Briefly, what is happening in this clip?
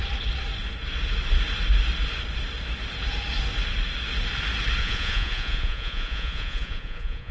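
Skis sliding and carving on groomed snow.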